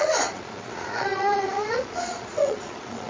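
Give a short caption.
A two-year-old toddler making a string of short, high-pitched whiny cries and vocal sounds.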